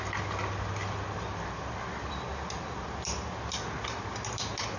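A wooden stick working clear glue water slime: a few faint clicks at first, then a quick run of sharp, sticky clicks and pops in the second half as the stick pokes and pulls at the wet slime.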